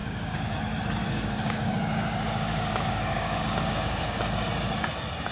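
Footsteps on a hard path over a steady low rumble, like a passing vehicle, that cuts off sharply about four and a half seconds in.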